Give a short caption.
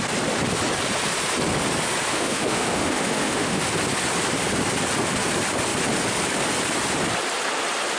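Small woodland waterfall rushing steadily over rocks.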